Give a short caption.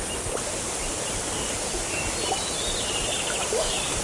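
Steady rush of river current, with a few faint light taps.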